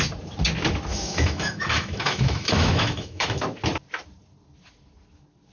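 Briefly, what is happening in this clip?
A door being opened and handled indoors.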